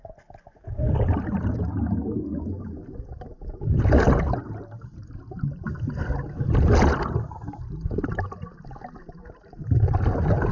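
Underwater, scuba regulator exhaust bubbles rush past the camera in loud surges every two to three seconds, each one a diver's exhalation, with quieter gurgling water in between.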